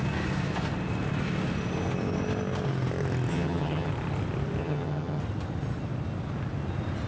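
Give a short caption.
Steady hum of street traffic, a low rumble of passing vehicles.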